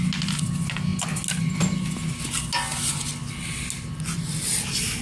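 Light metallic clicks and clinks of a pedestal fan's metal blade hub and a small steel tool being handled, a dozen or so separate taps, over a steady low hum.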